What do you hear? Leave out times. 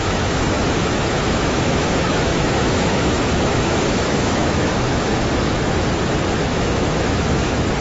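Glacial meltwater cascade rushing and crashing over boulders at close range, a loud, dense, steady roar of water.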